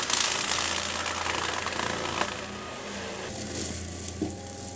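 Cat compact track loader running with a forestry mulcher head shredding brush and undergrowth: a dense shredding noise over the machine's steady engine drone. The shredding noise eases off about three and a half seconds in, leaving mainly the engine.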